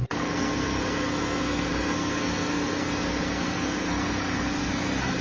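The Hatteras 65C yacht's diesel engines running under way, heard from inside the engine room beside the turning propeller shaft: a loud, steady mechanical din with a constant hum. It cuts in suddenly under half a second in, after a brief, quieter engine hum heard from on deck.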